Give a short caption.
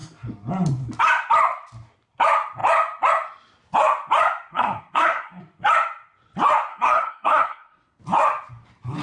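West Highland White Terrier play barking.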